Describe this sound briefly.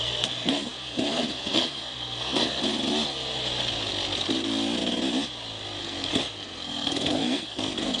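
Enduro motorcycle engine revving hard and easing off over and over as the bike is ridden fast along a rough trail, with repeated knocks from the bumpy ground.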